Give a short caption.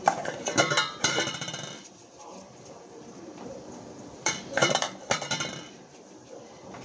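A metal ladle clinking and scraping against a kadai while frying puris, in several short bursts of clinks.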